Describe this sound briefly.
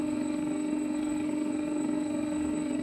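3536 900 kV brushless outrunner motor spinning an 8x6 three-blade propeller at low throttle, giving a steady electric whine.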